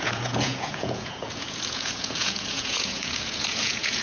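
Bubble wrap around a boxed phone crinkling and crackling as hands handle it and work it open; the crackles come thicker in the second half.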